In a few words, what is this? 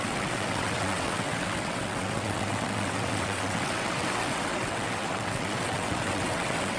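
waterfall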